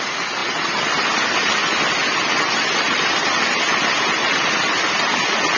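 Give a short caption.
A small waterfall pouring over a rock ledge and splashing into a shallow rocky stream: a steady, even rush of water.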